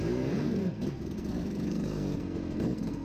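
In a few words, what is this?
dirt bike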